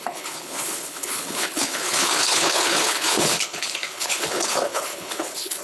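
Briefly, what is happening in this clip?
Cardboard shipping box being opened by hand: scissors slitting the packing tape, flaps pulled open, and crumpled brown packing paper rustling as it is pulled out. The rustling and scraping come in irregular bursts.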